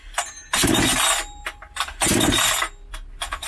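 Chainsaw being pull-started: three pulls of the recoil starter cord about a second and a half apart, each a short noisy burst, with the engine not yet running between them.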